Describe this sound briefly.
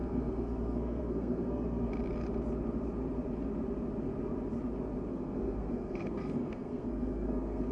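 Cessna 172SP's four-cylinder Lycoming piston engine and propeller droning steadily, heard inside the cockpit.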